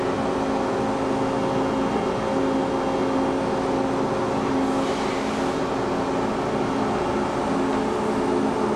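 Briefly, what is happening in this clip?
Steady hum of a powered-up Niigata HN50A CNC horizontal machining center standing idle.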